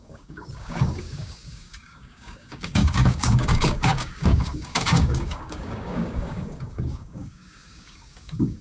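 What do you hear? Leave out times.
Irregular knocks, clatters and thumps of hands handling things on a small boat's deck, coming in clusters over a low rumble.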